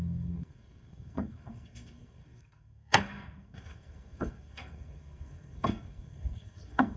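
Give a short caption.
A long-handled hammer knocking the timber frame of a tank stand down to level, with sharp wooden knocks.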